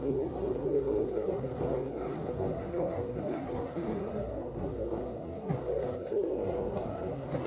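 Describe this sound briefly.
Electric train's traction motors whining and rising steadily in pitch as the train accelerates, over the rumble and clatter of wheels on rail, heard from inside the car.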